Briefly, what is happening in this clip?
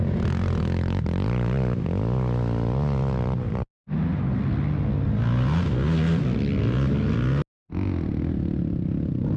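Racing quad (ATV) engines running and revving hard, several pitches rising and falling and crossing as the machines pass.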